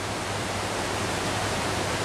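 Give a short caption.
Steady rush of splashing water at the surface of a large aquarium tank, with a steady low hum underneath.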